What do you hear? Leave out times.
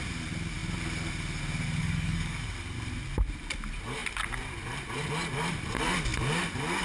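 Stand-up jet ski engine running hard, its pitch rising and falling as the throttle is worked, with water spray rushing under the hull.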